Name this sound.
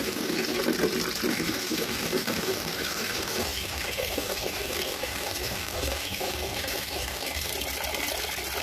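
water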